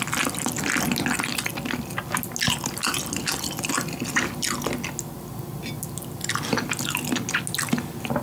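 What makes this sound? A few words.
eating noodles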